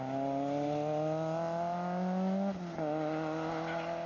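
Small hatchback rally car's engine accelerating hard away from a corner, its pitch climbing steadily, with one quick gear change a little under three seconds in before it pulls on again in the next gear.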